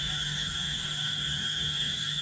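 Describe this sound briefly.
Tattoo machine buzzing steadily as it works the needle into the skin of a forearm, a constant electric hum with no change in pitch.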